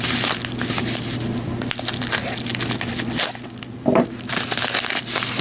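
Padded kraft bubble mailer being handled, its paper crinkling and rustling in a rapid run of small crackles. A sharp click comes about one and a half seconds in and a louder snap a little past halfway.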